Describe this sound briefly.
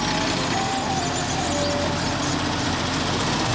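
Diesel dump truck's engine running steadily as it drives slowly over a dirt surface.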